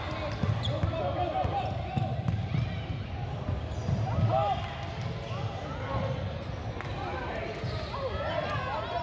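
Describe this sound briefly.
Basketball being dribbled on a hardwood gym floor, with sneakers squeaking and players and spectators calling out throughout, all echoing in a large gym.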